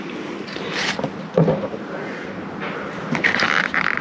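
A hand handling the plastic wiring plug and loom on a throttle body: faint rubbing and scraping, with a sharp click about one and a half seconds in and a few more clicks near the end.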